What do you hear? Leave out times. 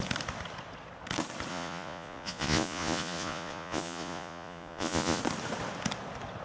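Fireworks display.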